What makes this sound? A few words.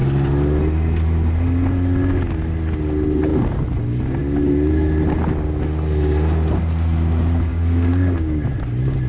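UTV engine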